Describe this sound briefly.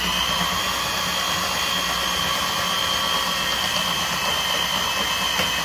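Ridgid K-45 drum drain snake's motor spinning the cable while the autofeed pushes it down a washing machine drain standpipe toward the trap.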